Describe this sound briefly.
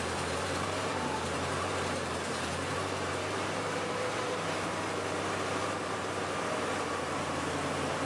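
1950s Massey Ferguson tractor's engine running steadily as the tractor is maneuvered, its low note shifting a few times along the way.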